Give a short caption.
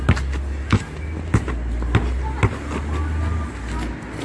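A basketball bouncing on paved ground.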